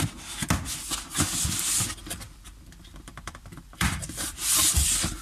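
Cardboard shipping carton being opened by hand: packing tape tearing and flaps scraping and rustling, with scattered clicks and a single sharp knock about three and a half seconds in.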